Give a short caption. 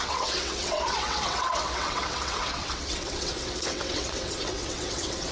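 Water running from a sink tap into a small metal pot.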